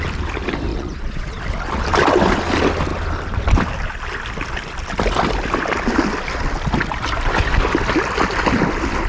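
Sea water lapping and trickling, with irregular small splashes and a low steady rumble underneath.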